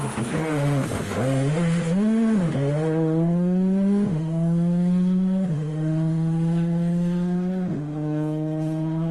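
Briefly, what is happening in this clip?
Citroën C3 R5 rally car's turbocharged four-cylinder engine passing close on a wet road.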